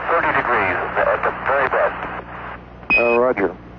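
Crackly, narrow-band space-to-ground radio voices, followed a little after three seconds by a short high beep, the Quindar tone that keys a Mission Control transmission.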